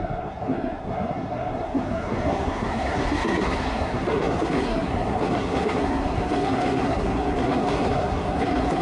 大肚合興宮, Dadu Dist., Taichung City - In front of the temple square
near the railroad crossing, Bird call, Traffic sound, The train passes by, In front of the temple square
Zoom H2n MS+ XY
Taichung City, Taiwan